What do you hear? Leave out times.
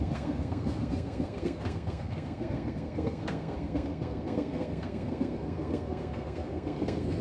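Passenger train running, heard from inside the coach: a steady rumble of wheels on the rails with the clickety-clack of rail joints and small scattered ticks.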